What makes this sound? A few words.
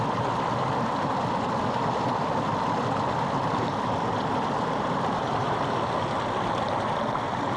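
stream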